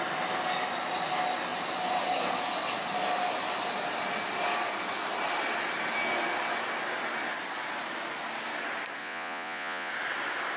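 Airbus A300 freighter's twin turbofan engines on low final approach: a steady rumbling roar with a thin whine, the whine fading about halfway through and the whole sound easing off a little as the jet moves away toward touchdown.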